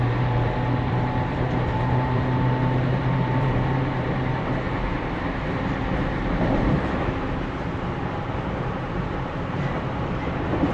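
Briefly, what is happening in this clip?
JR Kyushu 813 series electric train with Toshiba GTO-VVVF control, running on the line and heard from inside the car.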